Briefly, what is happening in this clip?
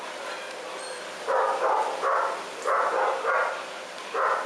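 Dogs barking repeatedly in clusters of short barks, with brief pauses between them.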